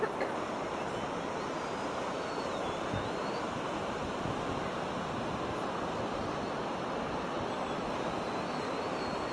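Steady surf and wind noise, with the faint, distant high whine of a model aerobatic airplane's motor wavering up and down in pitch as it manoeuvres, heard twice.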